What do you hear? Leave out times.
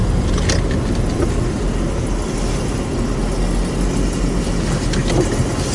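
Ford FPV GT-F's supercharged V8 heard from inside the cabin, running at low speed as a steady low rumble that swells briefly a few times. There are a few light clicks.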